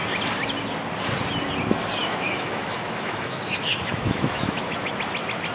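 Birds chirping over a quiet outdoor background: scattered short calls, then a sweeping call about three and a half seconds in followed by a quick trill.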